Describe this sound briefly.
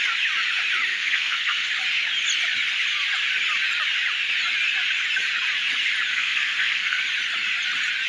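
A crowded flock of young chickens calling without pause, many high peeps and cheeps overlapping into a steady chatter.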